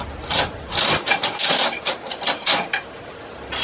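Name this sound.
kitchen handling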